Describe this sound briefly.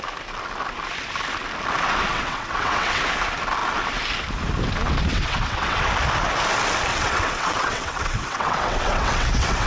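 Skis hissing and scraping over spring corn snow in a series of swells, with wind buffeting the microphone.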